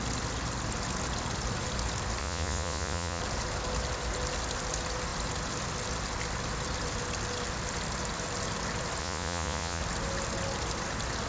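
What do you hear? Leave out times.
Small garden-pond waterfall splashing steadily into the pond, with a low rumble underneath.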